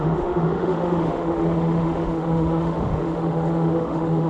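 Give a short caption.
Electric bike motor humming at a steady pitch while riding under power.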